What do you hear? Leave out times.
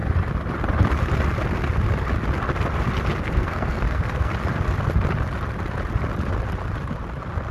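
Wind buffeting the microphone.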